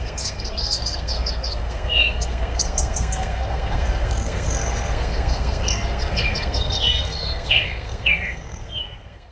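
Outdoor nature ambience: several birds chirping and calling in short, varied phrases over a steady low rumble, fading out near the end.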